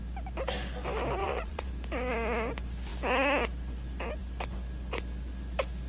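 An 8-day-old Scottish Terrier puppy whimpering: a few short, wavering squeaks, the third and loudest a little past the middle, with faint clicks between them.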